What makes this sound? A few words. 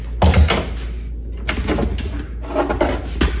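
steel strap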